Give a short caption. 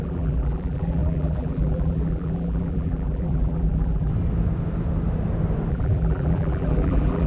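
City road traffic: a steady low rumble of passing cars.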